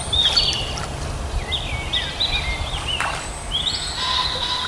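Songbirds singing: a scatter of short whistled and chirping notes, some sliding up or down in pitch, over a steady low rumble.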